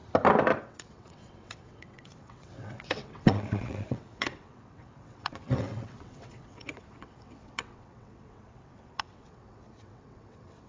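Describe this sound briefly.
Metal clicks, clinks and short rattles of Harley Panhead rocker arms and their rocker stands being handled and shifted on a steel-and-aluminium geometry fixture.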